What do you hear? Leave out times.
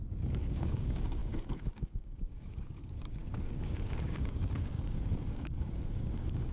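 Mountain bike descending a loose gravel trail: wind buffeting the camera microphone over tyre noise on gravel, with frequent knocks and rattles from the bike over bumps.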